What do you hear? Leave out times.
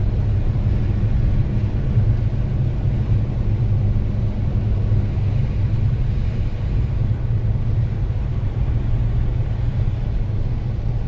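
Car driving on a rain-soaked highway, heard from inside the cabin: a steady low rumble of engine and tyres with the hiss of wet road and spray.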